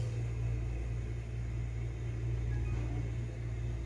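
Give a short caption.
Steady low machine hum.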